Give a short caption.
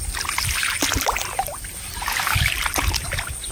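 Irregular rustling and light crackles of dry grass and a nylon net bag being handled, with low wind rumble on the microphone.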